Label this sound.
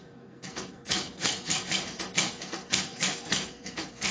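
typewriter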